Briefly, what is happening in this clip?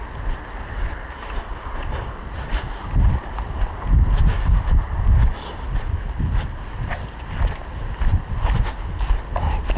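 Footsteps of a person walking briskly over grass and leaf litter: a run of uneven, dull low thuds.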